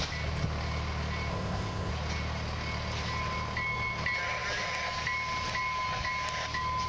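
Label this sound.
train bell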